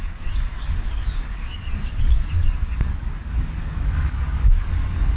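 Low, uneven outdoor rumble, with faint bird chirps over it in the first half and a single sharp click about two and a half seconds in.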